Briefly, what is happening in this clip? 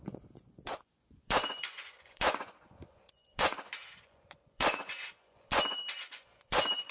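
Pistol shots fired in strings.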